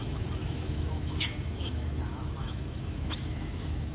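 Insects trilling steadily on one high pitch, with two short sharp clicks, one about a third of the way in and one near the end.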